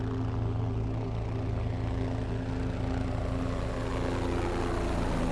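Steady engine drone of an aircraft in flight, heard from on board, with a rushing hiss that grows stronger in the second half.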